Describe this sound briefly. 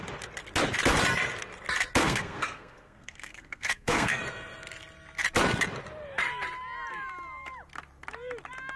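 Rapid gunfire from two cowboy action shooters racing each other, including a lever-action rifle, with steel targets clanging and ringing after hits.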